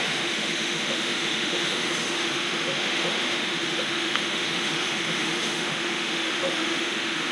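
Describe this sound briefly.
Cabbage sizzling steadily in a hot pan while it is turned over with a plastic spatula, with a few light knocks of the spatula against the pan.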